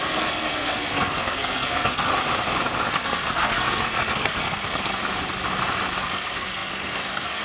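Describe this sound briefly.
Motorboat engine running at speed, its note rising and falling a little, over the rush of wind and water from the wake.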